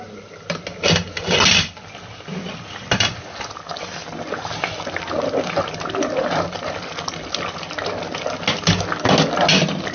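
A glass pot lid clinks against a metal pot as it comes off, then a spoon stirs a thick pepper stew in the pot with a wet sloshing sound. The loudest clink comes about one and a half seconds in, and the spoon knocks the pot a few more times near the end.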